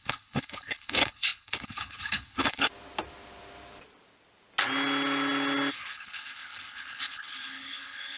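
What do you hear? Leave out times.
Milling machine spindle running loudly as an end mill cuts a steel ring.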